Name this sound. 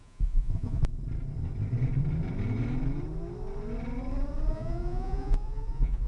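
electric motor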